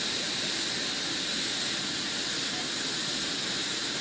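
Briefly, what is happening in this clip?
Medical helicopter's turbine engines running steadily on the ground: a constant high whine over a steady rushing noise.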